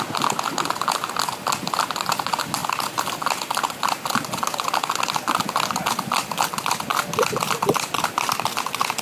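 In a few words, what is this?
horse hooves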